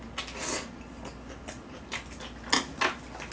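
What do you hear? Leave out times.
Close-up eating sounds of a person chewing a mouthful of stir-fried kimchi, with a few scattered short smacks and clicks.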